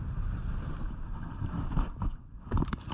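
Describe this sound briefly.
Wind buffeting a GoPro's microphone at skiing speed, over the steady hiss and scrape of skis carving across packed snow, with a couple of brief sharper scrapes.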